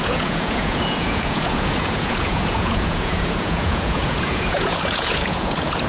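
Steady flowing-water noise of a shallow creek at the bank, with a brief cluster of clicks and rustles about five seconds in.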